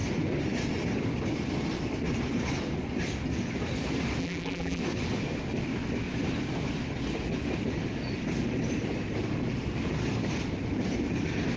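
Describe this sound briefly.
Railway tank wagons of a freight train rolling past close by: a loud, steady rumble of steel wheels on rail, with repeated sharp clacks as the wheels cross rail joints.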